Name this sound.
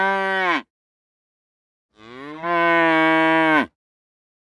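cow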